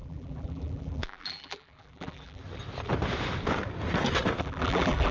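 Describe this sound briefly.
Sharp cracks of a .22LR bolt-action rifle being fired, with metallic clicks of the bolt being worked between shots.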